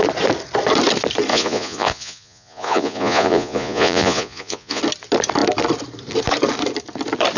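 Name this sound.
rustling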